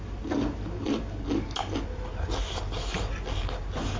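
Close-miked chewing of spicy instant noodles: a series of short, wet mouth sounds, with a sharp click near the middle.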